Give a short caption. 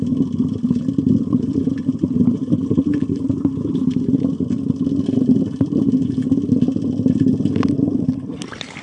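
Steady, muffled low rushing of water as heard by a phone microphone held under the surface of a koi pond.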